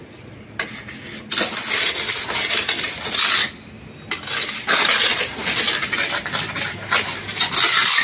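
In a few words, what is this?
trowel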